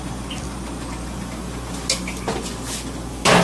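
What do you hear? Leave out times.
A few light ticks and clicks over a low steady hum.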